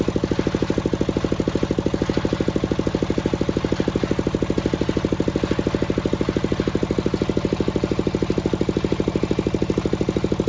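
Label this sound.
circular saw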